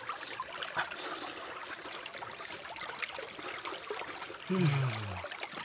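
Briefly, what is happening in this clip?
Forest ambience: a steady high insect drone over a constant watery hiss.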